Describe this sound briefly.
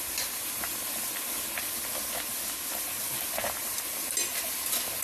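Tap water running into a bowl of blanched greens in a sink, with splashing as the greens are rinsed.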